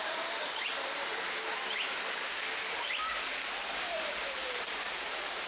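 Heavy rain falling, a dense steady hiss, with three short faint chirps about a second apart in the first half.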